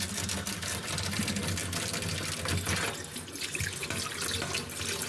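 Tap water running into a stainless steel sink, splashing over a smartphone held under the stream to rinse it, with a few light clicks in the second half.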